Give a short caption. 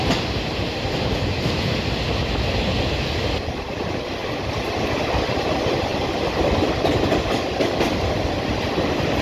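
Passenger train running at speed inside a tunnel, heard from an opening in the coach side: a loud, steady rumble of wheels on rail, with occasional clicks as the wheels pass over rail joints.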